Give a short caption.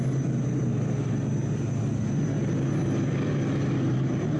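Vintage hydroplane racing boats' Allison V-12 aircraft engines running flat out at racing speed: a loud, steady, low drone.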